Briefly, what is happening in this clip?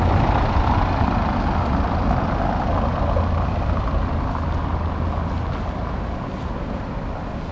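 City street traffic.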